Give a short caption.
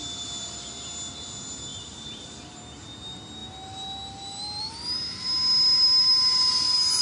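70 mm electric ducted fan of a radio-controlled MiG-15 jet model whining in flight. Its high pitch steps down and back up with throttle changes.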